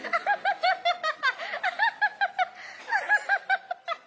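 A woman laughing hard: a long run of rapid, high-pitched "ha-ha-ha" pulses, about five or six a second, with a brief catch of breath about halfway through.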